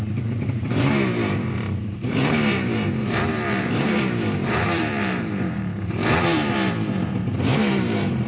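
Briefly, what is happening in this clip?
Drag-racing motorcycle engines revving repeatedly, the pitch climbing and dropping with each blip of the throttle.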